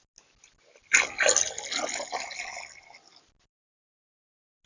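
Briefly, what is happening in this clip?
Hot tap water poured from a plastic gallon jug onto white sugar in a five-gallon plastic bucket, mixing a 50/50 sugar syrup.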